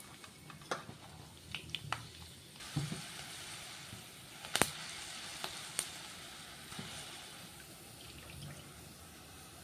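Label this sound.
frying food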